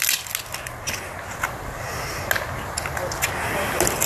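Irregular sharp clicks and cracks: a quick cluster at the start, then single sharp cracks every second or so over a faint background hiss.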